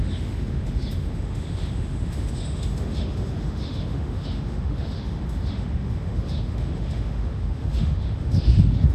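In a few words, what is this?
bird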